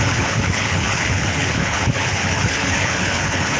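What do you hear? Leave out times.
Evaporative air cooler running, its fan blowing air across the phone's microphone as a steady rushing noise with a low rumble.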